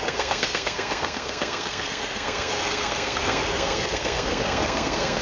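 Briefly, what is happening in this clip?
Freight train of boxcars rolling past close by: a steady rumble and rattle of steel wheels on rail, with rhythmic clickety-clack at times as the wheels cross rail joints.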